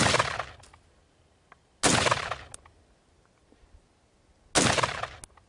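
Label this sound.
rifle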